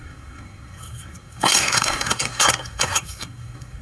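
Custom metal pedal pads and their hardware clinking and rattling as they are handled in their cardboard box: a quick run of sharp clinks starting about one and a half seconds in, with a last few near three seconds.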